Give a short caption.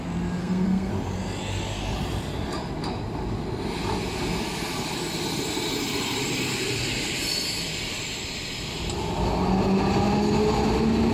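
Vintage Milan 'Ventotto' (Class 1500) tram running past close by: steel wheels rumbling on the rails with a low hum that rises and falls.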